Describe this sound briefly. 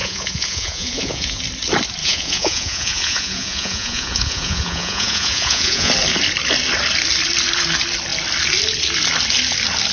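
Water from a garden hose running steadily and splashing as an elephant drinks from the stream with its trunk.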